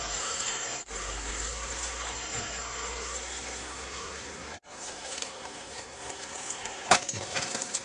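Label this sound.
heavy machinery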